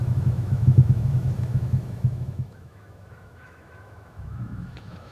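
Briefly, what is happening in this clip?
Wild turkey gobbling.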